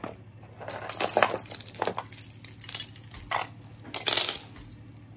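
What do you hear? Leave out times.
Hands rummaging through a heap of small plastic toys.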